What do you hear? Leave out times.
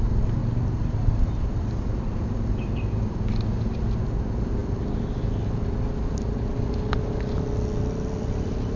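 Outdoor ambience.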